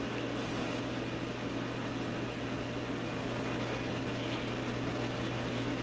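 A steady low hum under a constant even hiss, with no distinct knocks or scrapes standing out.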